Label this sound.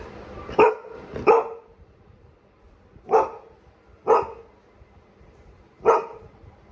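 dog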